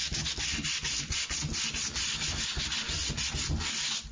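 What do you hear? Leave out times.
400-grit wet-and-dry sandpaper rubbed back and forth in quick short strokes over an oiled, rusty metal bracket, scratching away the corrosion.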